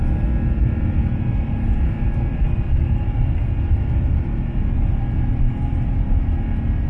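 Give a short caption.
Airbus A350-900 jet engines (Rolls-Royce Trent XWB) at takeoff thrust, heard from inside the cabin during the takeoff roll. A loud, steady rumble with steady whining fan tones over it.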